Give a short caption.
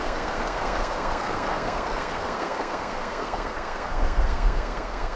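The Eel River flowing over a gravel bar and riffles: a steady rush of running water.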